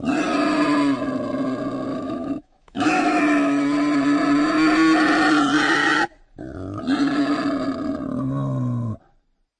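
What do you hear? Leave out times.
Wild boar calling.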